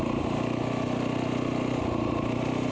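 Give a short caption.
Small motorbike engine running steadily while being ridden.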